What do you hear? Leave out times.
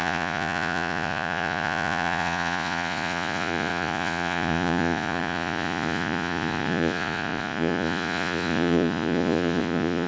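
Single-cylinder diesel engine of a two-wheel walking tractor running steadily with a rapid pulse, pulling a loaded trailer through mud and stubble.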